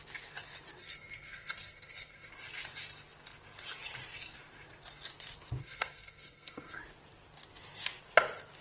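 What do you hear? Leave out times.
Paper being torn slowly by hand in short, faint rips and rustles.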